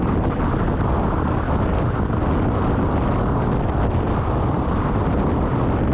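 Wind buffeting the microphone of a handlebar-mounted camera on a road bike riding at about 37 km/h: a loud, steady rush of noise, strongest at the low end.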